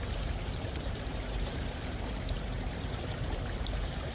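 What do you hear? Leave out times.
Small creek flowing: a steady rushing of water with a strong low rumble underneath.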